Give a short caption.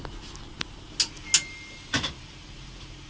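Cab of a ChS4T electric locomotive rolling slowly: a low rumble of the running gear and equipment, with scattered clicks and a few short beeps.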